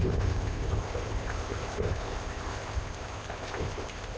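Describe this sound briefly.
Water rushing and splashing along the hull of a J/105 sailboat under sail, with wind buffeting the microphone in an uneven low rumble.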